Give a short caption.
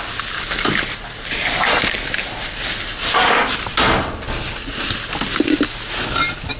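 Plastic trash bags and cardboard rustling and crinkling as hands dig through a dumpster, in irregular bursts of handling noise.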